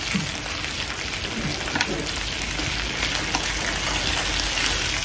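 Beef frying in a hot pan, with a steady sizzling hiss.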